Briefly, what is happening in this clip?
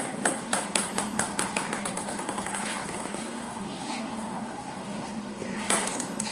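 Table tennis ball clicking off paddle and table in an uneven rally.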